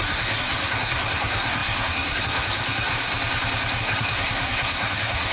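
Yamaha Sniper 155R's liquid-cooled single-cylinder engine idling steadily with an even pulse, warmed up while the new radiator's cooling system is bled of air.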